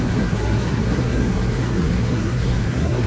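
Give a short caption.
Cabin noise of a McDonnell Douglas MD-88's rear-mounted Pratt & Whitney JT8D turbofans at takeoff thrust as the jet lifts off and climbs. It is a loud, steady drone with a deep hum.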